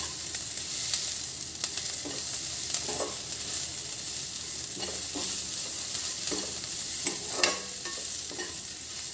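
Sliced onions frying in oil in a nonstick kadhai with a steady sizzle, stirred with a perforated steel spatula that scrapes and knocks against the pan at irregular intervals, a few sharper knocks near the end. The onions are being sautéed until pink for a tadka.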